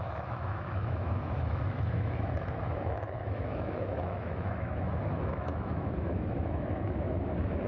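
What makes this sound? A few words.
jet engine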